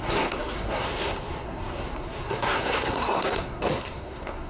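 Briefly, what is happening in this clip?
Clear plastic wrapping crinkling and rustling as it is pulled off a boxed resin 3D printer.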